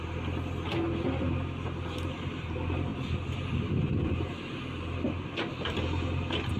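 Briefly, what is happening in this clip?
Diesel engine of a JCB 3DX backhoe loader running steadily as it digs with its backhoe.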